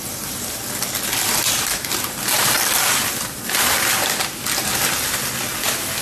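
Crisp, oven-browned baking paper crinkling and rustling as hands pull it open from around a baked salmon fillet, in several spells of rustling, the loudest about two and a half seconds in.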